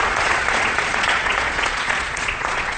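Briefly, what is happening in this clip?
Concert-hall audience applauding.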